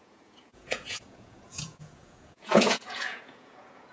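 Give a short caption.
A handful of short rustling, scuffling noises of people moving quickly.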